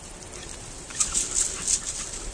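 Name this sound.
dry grass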